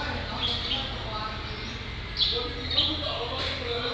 馬祖村, Nangan Township - Small village streets
Small village streets, Small village mall, Birds singing
福建省, Mainland - Taiwan Border, 15 October 2014, 09:04